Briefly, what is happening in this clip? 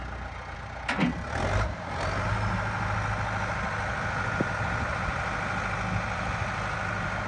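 John Deere 210LE skip loader's engine running under load as the loader bucket is raised and the machine is driven.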